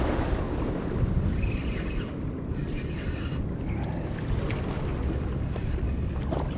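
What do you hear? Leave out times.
Wind buffeting the microphone over small river waves lapping at a gravel bank.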